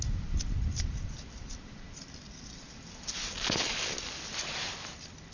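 Handling noises: a winter suit rustling and scattered light clicks, with one sharp knock under a brief rustle just under four seconds in.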